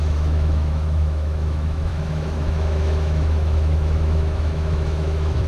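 Boat engine running steadily at slow trolling speed with an even low hum, under a wash of wind and water noise.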